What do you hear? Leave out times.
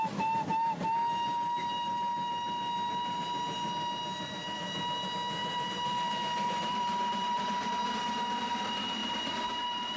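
Darjeeling Himalayan Railway steam locomotive's whistle.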